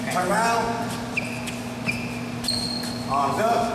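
Sneakers squeaking on a hardwood gym floor: three short, high-pitched squeaks in the middle, between bits of indistinct talk near the start and end, over a steady low hum.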